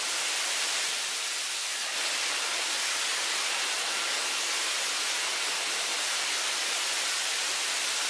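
CNC router milling through duralumin plate with an end mill spinning at 8000 rpm: a steady, bright hiss with no clear pitch. It cuts off suddenly near the end.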